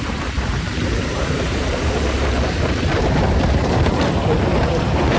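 Wind buffeting the microphone on a moving scooter, a loud low rumble over the vehicle's engine and road noise.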